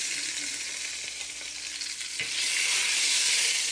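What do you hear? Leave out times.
Hot olive oil and beef fat sizzling in a frying pan just emptied of seared short ribs.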